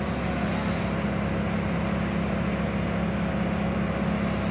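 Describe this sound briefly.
A large work-vehicle engine running steadily at constant speed: a low, even drone that does not rise or fall.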